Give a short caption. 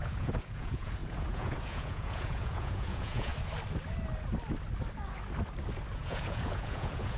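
Wind buffeting the microphone on a boat under way, over water rushing past the hull: a steady, fluctuating low rumble.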